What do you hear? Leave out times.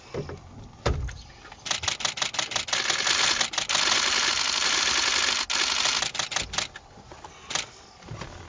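Camera shutters firing in rapid continuous bursts from several photographers' cameras in high-speed burst mode.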